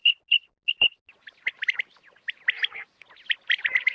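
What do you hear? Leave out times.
Common quail calling.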